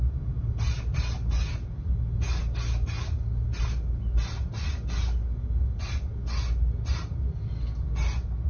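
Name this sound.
spray paint can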